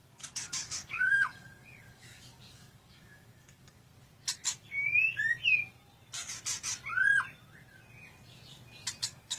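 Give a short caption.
Caged white-rumped shama (murai batu) singing: varied phrases of clear whistled notes mixed with harsh, scratchy notes, delivered in bursts with short pauses between them.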